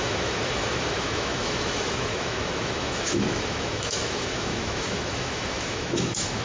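A wrench working a bolt makes a few sharp metallic clicks and clinks, with a soft thump or two, over a steady hiss. The clicks come in the second half and are loudest near the end.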